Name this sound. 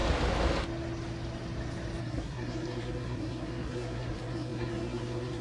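ship engine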